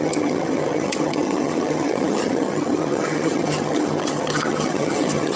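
A few sharp little clicks of small plastic and circuit-board parts being handled and fitted as the HVAC fan switch assembly is put back together, the loudest just over half a second in, over a steady low background hum.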